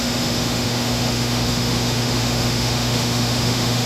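Steady low hum with an even hiss: the background noise of a large indoor hall, likely its ventilation system.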